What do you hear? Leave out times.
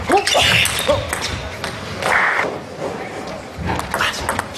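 Table tennis play.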